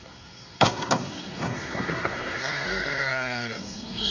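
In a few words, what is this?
animal call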